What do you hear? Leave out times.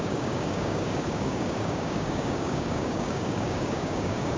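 Steady, even rushing of water, like a stream or heavy rain, with no breaks.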